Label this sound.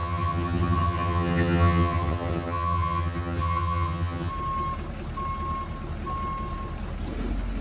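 truck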